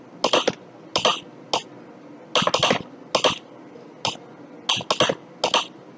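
Computer mouse and keyboard clicks from drawing hair paths with the pen tool, in about eight short groups of one to four quick clicks each.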